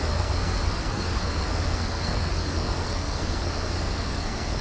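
Steady low rumble of water running through the dam, with insects chirping in an even, repeating pulse over it.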